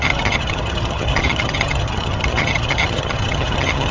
Tempelhof, Berlin, Deutschland - wind wheel
Berlin Tempelhof, windy autumn day, improvised wind wheel
(SD702, Audio Technica BP4025)